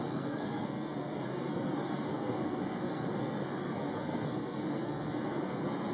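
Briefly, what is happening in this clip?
Steady cabin noise of an Embraer Phenom 100 light jet in flight: the even hum and rush of its twin turbofan engines and the airflow, heard from inside the cabin.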